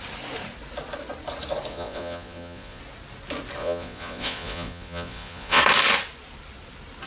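Light metallic clinking and rattling as tools and steel parts are handled around a mini lathe's milling vise, with one louder clatter about half a second long a little after five seconds in.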